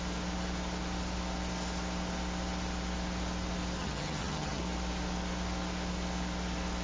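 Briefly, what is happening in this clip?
Steady low electrical mains hum with a faint even hiss, and nothing else.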